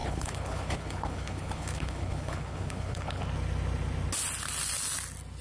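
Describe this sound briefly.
A car tyre rolling slowly onto objects on asphalt and crushing them over a low, steady engine hum: cracks, crackles and crumpling of plastic packaging and a drinks carton. The sound comes as a string of short takes that each start and stop abruptly.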